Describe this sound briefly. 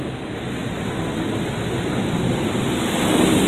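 Water jets of an automatic touchless car wash spraying the car, heard from inside the cabin as a steady rush of water against the body and windshield.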